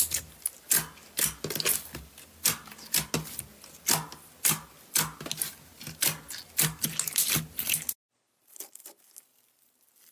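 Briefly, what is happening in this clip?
Clear purple slime pressed and poked by hand, giving a fast run of sharp pops and clicks.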